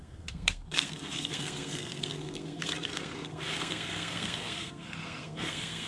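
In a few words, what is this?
pump sack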